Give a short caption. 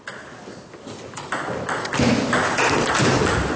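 Table tennis ball clicking back and forth between rubber-faced bats and a Joola table in fast rallies. The hits come as quick strings of sharp clicks.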